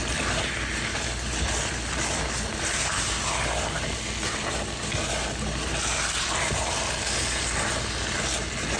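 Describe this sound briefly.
Raw rice and chicken gizzards in tomato sauce sizzling in a nonstick pot while being stirred, with irregular scraping strokes of a plastic spatula through the rice.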